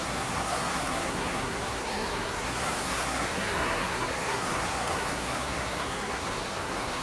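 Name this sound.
ambient noise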